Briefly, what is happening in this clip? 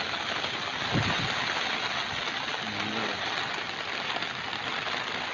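Steady hiss of heavy rain and rushing floodwater.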